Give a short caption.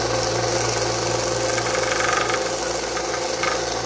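Benchtop sander with a vertical sanding belt running steadily with a hum, while a pine swim-bait blank is sanded against the belt, giving a few brief rasping spells.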